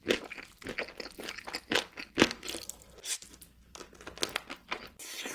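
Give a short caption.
Close-up crunching and chewing of crispy, sauce-glazed Korean fried chicken drumsticks, the coating cracking with each bite.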